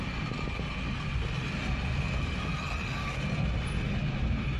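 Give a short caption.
Water-balanced cliff railway car travelling on its steep track: a steady rumble from the wheels on the rails, with a faint high steady tone above it.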